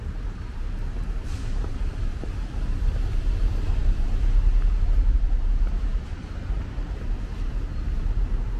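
Street traffic on a rain-wet city street, with a low rumble that swells and fades between about three and six seconds in, as a vehicle passes.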